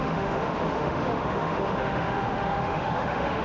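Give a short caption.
Steady running noise heard inside a C751B metro train car cruising between stations: a constant rumble of wheels on rail, with a faint whine coming and going.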